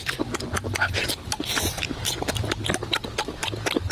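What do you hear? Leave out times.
Chewing and lip-smacking of someone eating crispy fried chicken, a fast uneven run of wet smacks and crunches.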